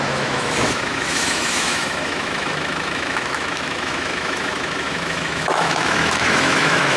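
Street ambience with a vehicle engine running. About five and a half seconds in there is one sharp clatter, followed by a second or so of scraping.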